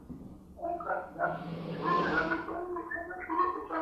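A listener's voice speaking faintly over a telephone line during a phone-in, in short broken phrases, with a breathy swell of noise about halfway through.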